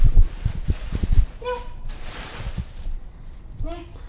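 Black plastic garbage bag rustling and crinkling as clothes are pulled out of it, with a run of low thumps in the first second and a half and a short vocal sound near the middle.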